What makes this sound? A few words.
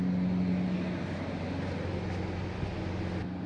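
hum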